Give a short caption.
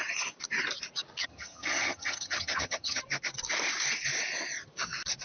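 Aerosol spray paint can hissing in short repeated bursts.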